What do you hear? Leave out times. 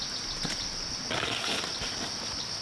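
Plastic carrier bag full of plastic bottles rustling and crinkling in several short bursts as litter is gathered into it, over a steady high drone of insects.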